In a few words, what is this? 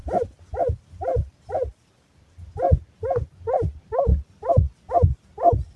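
dog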